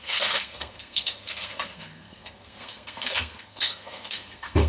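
Flour bag rustling and crinkling as it is opened and handled, with irregular sharp clicks and taps and a dull thump near the end.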